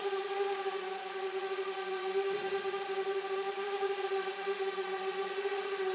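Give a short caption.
Small quadcopter drone's electric motors and propellers running steadily in flight: a loud buzzing hum at one slightly wavering pitch with a stack of overtones, and a thin high whine above it.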